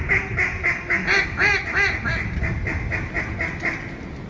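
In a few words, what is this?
duck call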